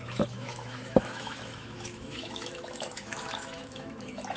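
Water pouring from a plastic bottle into a blender jar full of fruit, splashing and trickling. Two sharp knocks come a little under half a second in and again at about a second and a half.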